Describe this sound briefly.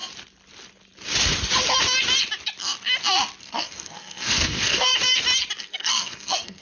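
Baby laughing in repeated bouts of belly laughs with short pauses between them, while clear plastic sheeting crinkles as it is waved in front of him.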